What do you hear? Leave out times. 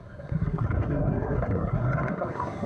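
Scuba diver breathing through a regulator underwater.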